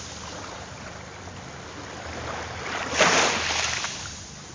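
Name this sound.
ocean waves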